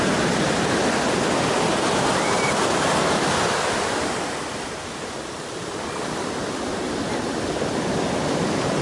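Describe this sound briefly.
Ocean surf breaking and washing up a sandy shore. The rush of water swells and eases in slow surges as each wave comes in and draws back.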